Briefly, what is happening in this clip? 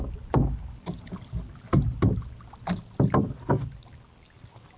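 Knocks and thumps on a small fishing boat, coming in irregular clusters of sharp strikes over a low steady background noise.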